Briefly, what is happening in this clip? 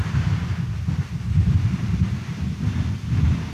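Low, uneven rumble with a soft hiss: the background noise of a large, crowded church during a silent pause in prayer.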